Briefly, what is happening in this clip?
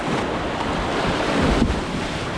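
Whitewater river rushing and splashing around a kayak, with wind buffeting the helmet camera's microphone.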